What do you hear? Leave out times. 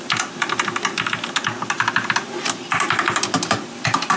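A4Tech Bloody S87 Energy mechanical keyboard being typed on, with its silent red linear switches (BLMS Red Plus) in a silicone-damped case.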